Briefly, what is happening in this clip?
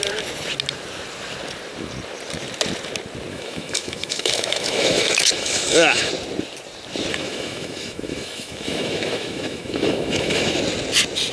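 Scraping and crunching in snow with several sharp knocks and clicks, from movement along a snowy trail.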